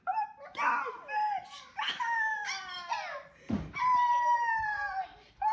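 High-pitched wailing: a run of short cries that fall in pitch, then a long held wail from about three and a half seconds in that slowly sinks before breaking off, with another starting at the end.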